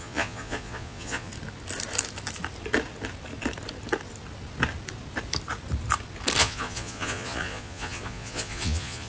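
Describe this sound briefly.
Crisp, thick-battered fried chicken being bitten, chewed and pulled apart by hand, its coating crackling and crunching in quick irregular clicks.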